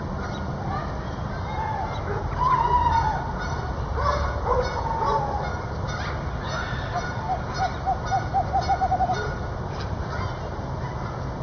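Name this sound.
owl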